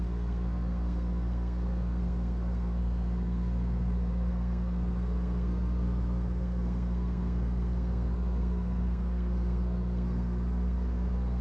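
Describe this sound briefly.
Cessna 172's piston engine and propeller droning steadily inside the cockpit on final approach.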